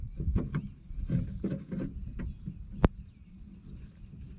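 Umbrella pole knocking and rattling in a home-made aluminum mount on a boat as it is worked into position: a run of irregular clunks, then a single sharp click about three seconds in.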